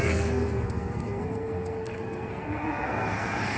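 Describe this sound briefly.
A steady engine drone over a low rumble, with a humming tone that shifts slightly in pitch a couple of times.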